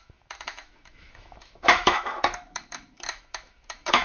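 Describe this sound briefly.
Irregular clicks, knocks and short scrapes from a Montolit Minipiuma manual tile cutter as a porcelain tile is set on its bed and the cutting carriage is slid along the rail.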